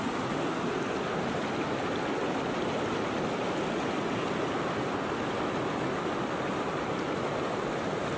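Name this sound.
stream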